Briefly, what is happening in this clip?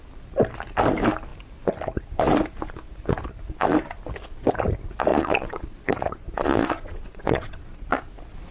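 Close-miked eating of hot and sour noodles in broth: many short wet slurps and chewing sounds in quick, irregular succession.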